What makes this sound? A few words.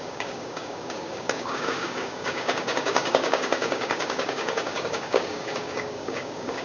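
shaving brush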